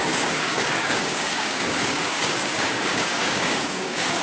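BTPN bogie tank wagons of a freight train running past at speed: a steady, loud rush of steel wheels on rail, with wheels clacking over the rail joints.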